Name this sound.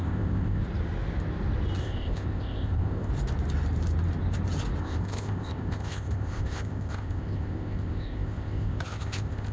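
wooden paddle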